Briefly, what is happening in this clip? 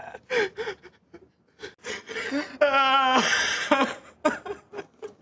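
A man crying: sharp gasping sobs.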